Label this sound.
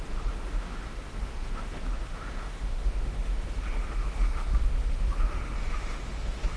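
canoe paddling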